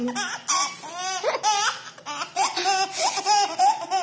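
Toddler laughing hard, in a rapid string of short high-pitched laughs that rise and fall in pitch.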